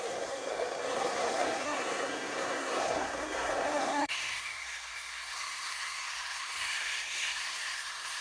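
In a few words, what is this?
hair dryer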